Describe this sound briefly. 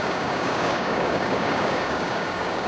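EasyStar electric model plane in flight.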